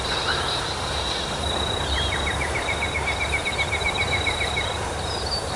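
Outdoor field ambience: a steady high insect drone, with a rapid run of chirps from about two seconds in that lasts around three seconds, over a faint low steady rumble.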